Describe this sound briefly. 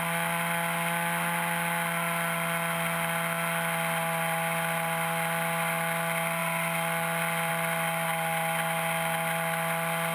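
ASP 61 two-stroke glow model-aircraft engine running steadily in flight, heard up close from on board the plane.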